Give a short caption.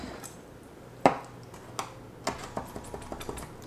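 Chef's knife being forced through the bones and joints of a raw rabbit on a granite countertop.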